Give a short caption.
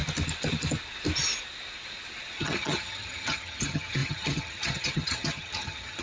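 Typing on a computer keyboard: irregular runs of short key clicks, entering a user name and password.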